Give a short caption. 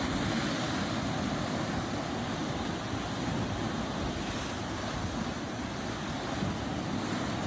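Steady rushing of surf and wind, with wind buffeting the microphone; it swells a little louder a few times.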